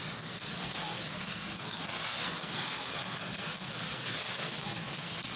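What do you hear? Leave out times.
Dry leaf litter crackling and rustling as crab-eating macaques scramble and scuffle over it, over a steady high hiss.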